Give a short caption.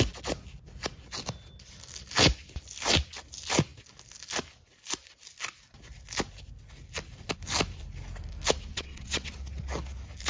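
Dry kitchen foam sponges torn apart by hand: irregular sharp tearing rips as the foam splits into slabs and small chunks.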